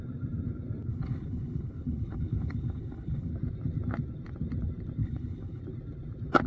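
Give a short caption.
An engine running steadily.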